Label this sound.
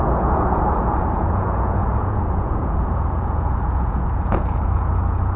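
ambient noise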